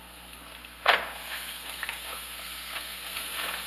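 Sliced red onions hitting hot bacon grease in a nonstick skillet: a sudden loud burst about half a second in, settling into steady sizzling and crackling frying.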